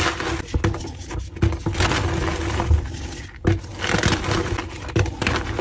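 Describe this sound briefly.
Homemade calcium carbonate gym chalk blocks being crushed and crumbled in bare hands: a dense, continuous run of dry crunches and crackles. The run breaks off briefly a few times.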